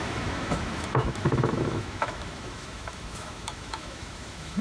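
A sharp click about a second in, a few smaller clicks just after it, then scattered light ticks, over a quiet background.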